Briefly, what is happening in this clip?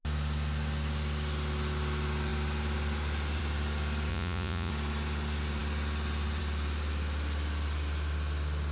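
Engine of a self-propelled rotary road broom (road sweeper) running loud and steady under working load, with a steady hiss over it as the broom sweeps the road surface.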